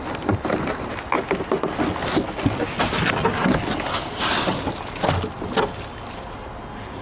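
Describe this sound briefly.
Plastic packaging crinkling and crackling irregularly as a wrapped RC car is handled and lifted out of its cardboard box.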